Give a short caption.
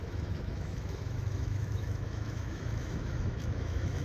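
Motorbike riding along a mountain road: steady engine and road noise with a low rumble.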